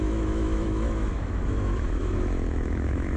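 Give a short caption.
Enduro dirt bike engine running under load, its pitch rising and falling again and again as it revs and shifts gears.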